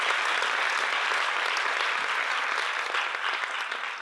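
Audience applauding, a dense continuous patter of many hands clapping that begins to thin and fade near the end.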